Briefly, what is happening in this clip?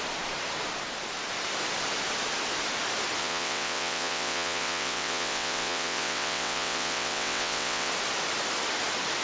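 Bracebridge Falls on the Muskoka River: a steady, even rush of whitewater cascading over rock ledges and pouring out of a dam's spillway gates.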